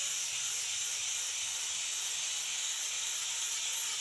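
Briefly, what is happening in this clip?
Angle grinder with a sanding disc running steadily, sanding the wooden handle of a cleaver. The motor's whine wavers as the disc bears on the wood.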